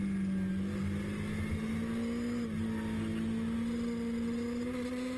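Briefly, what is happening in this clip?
Kawasaki ZX-6RR's inline-four engine heard from on board under riding.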